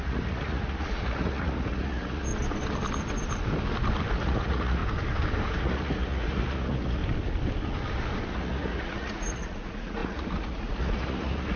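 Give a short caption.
Mountain bike riding fast down a rough dirt singletrack: steady tyre rumble and rattling of the bike over the trail, with wind buffeting the camera's microphone.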